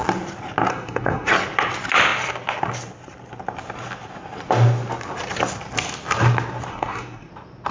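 Pages of a picture book being turned and handled close to the microphone: a run of paper rustles, flicks and light taps.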